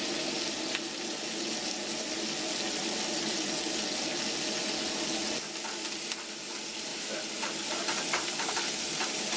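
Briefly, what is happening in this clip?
Elk steaks and sliced peppers and onions sizzling in frying pans on a gas camp stove, with a spatula stirring and scraping through the vegetables. The frying hiss is steady.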